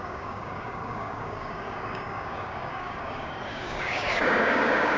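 Radio-controlled model jet running its engine while taxiing: a steady jet hiss with a thin high whine, which swells sharply and grows much louder about four seconds in.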